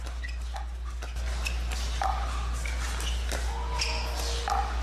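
Pickleball paddles striking a hard plastic ball in a fast rally at the net: a string of sharp, hollow pops, about two a second.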